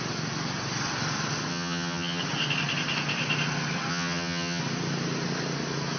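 A steady low engine hum under constant outdoor hiss. A short, rapid trill of chirps from an unseen animal comes in about two seconds in and lasts about a second.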